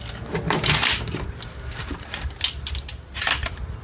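Mossberg shotgun being handled: a string of irregular metallic clicks and clacks, the loudest about a second in.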